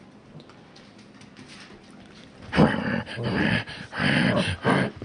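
English Setter puppies play-fighting, with bursts of rough growling from about two and a half seconds in.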